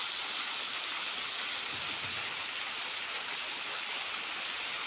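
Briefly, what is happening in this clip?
Rows of fountain jets spraying up and splashing back into a pool.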